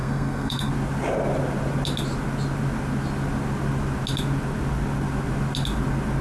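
Computer mouse button clicking four times, a second or two apart, each click a quick double tick of press and release.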